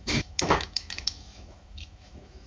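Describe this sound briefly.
Small aluminium-plate gearbox with threaded rods, nuts and gears being handled and fitted together by hand: scattered light metallic clicks and clinks, with several short scraping rasps.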